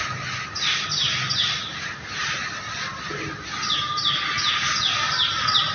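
Duster rubbing across a whiteboard in quick back-and-forth strokes, about three or four a second, in two spells, the second longer.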